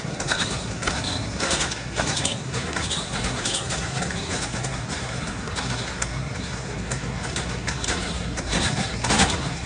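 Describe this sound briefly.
Shopping cart rolling and rattling, with many small clatters over a steady low hum.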